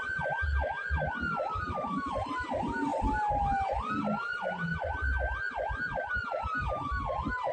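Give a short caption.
Emergency responder vehicle's siren wailing.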